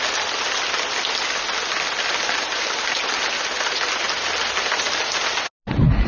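Steady rain falling, an even hiss with a few faint drop ticks, cutting off suddenly near the end.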